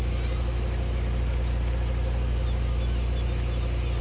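2021 Cobra 850 motorboat's engine running steadily with a constant low drone while the boat is under way.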